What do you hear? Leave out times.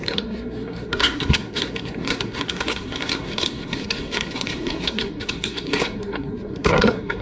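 Scattered light clicks, taps and rustles of hands placing olive slices onto a pizza in a foil-lined pan, with a few louder knocks, over a steady low hum.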